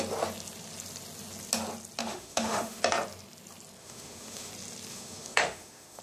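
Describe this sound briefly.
Potatoes frying and sizzling in oil in a pan while a steel spoon stirs them. The spoon scrapes and clinks against the pan in bursts of strokes.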